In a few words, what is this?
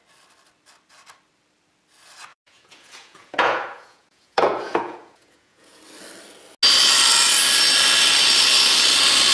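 bandsaw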